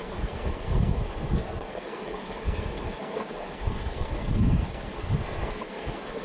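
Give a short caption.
Wind gusting over the microphone: irregular low rumbling buffets over a steady rushing hiss.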